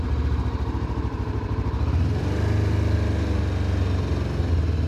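Motorcycle engine running steadily, its throttle held by a home-made pipe-clamp throttle lock on the grip, with a slight waver in engine pitch around the middle.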